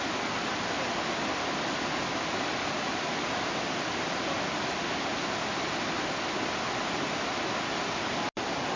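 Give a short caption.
Steady rushing roar of a waterfall and rapids in monsoon flood, the Chalakudy River pouring over rocks at Vazhachal Falls.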